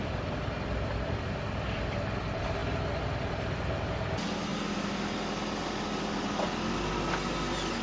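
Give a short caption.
2022 Toyota Camry XSE driving slowly up to the house and into the driveway: a steady low engine and tyre rumble.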